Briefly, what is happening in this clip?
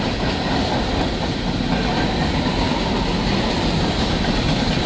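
Empty open-top coal hopper cars rolling past at steady speed, with steel wheels running on the rails and wheels clicking over the rail joints.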